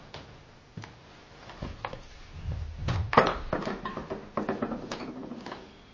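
Scattered light knocks and clicks of footsteps and objects being handled, with a louder burst of knocking and clatter about three and a half seconds in.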